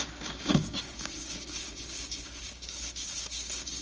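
Cardboard trading cards sliding and rubbing against one another as a stack is thumbed through by hand: a faint, scratchy rustle with small ticks of card edges, and a soft low bump just under a second in.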